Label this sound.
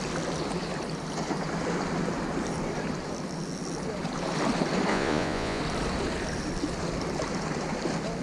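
sea waves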